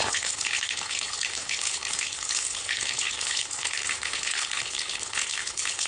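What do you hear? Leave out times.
A loudspeaker sounds a low humming tone to shake a hose's falling water stream, over a spattering hiss.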